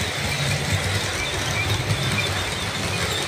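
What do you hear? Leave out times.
OO gauge model train running past: a steady rumble of metal wheels on the rails and track, with the whir of the locomotive's motor.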